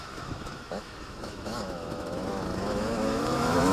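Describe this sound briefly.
Motocross bike engine revving up and dropping back over and over as it is ridden around the track, the pitch climbing in repeated sweeps, with wind and rough noise on the helmet-mounted microphone.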